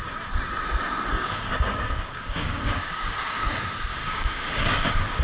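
Wind buffeting the microphone in irregular low gusts over the wash of small surf breaking on a sandy beach, with a faint steady high whine.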